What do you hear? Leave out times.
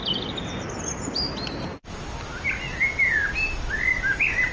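Birds chirping and singing over a steady background hiss, with short, quick chirps.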